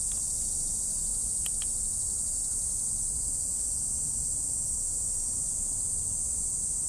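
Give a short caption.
Steady, high-pitched insect chorus that holds unchanged, over a low rumble, with a few faint ticks.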